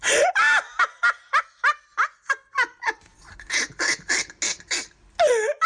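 A woman's voice making a rapid run of short, clipped vocal sounds, like chuckles and clucks, many sliding up or down in pitch. Near the end come two longer swooping cries.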